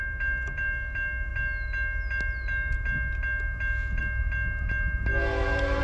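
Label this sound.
crossing bell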